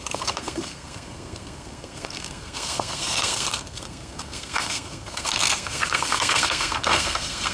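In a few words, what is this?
paper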